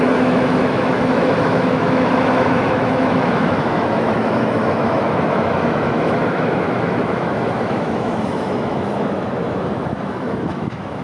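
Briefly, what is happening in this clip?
Detroit Diesel Series 50 four-cylinder engine of a 1999 NovaBus RTS city bus pulling away.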